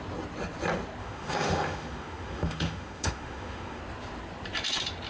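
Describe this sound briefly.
A nut being spun by hand onto the threaded axle end of a steel trolley-jack wheel: a run of faint, irregular light metal clicks and ticks.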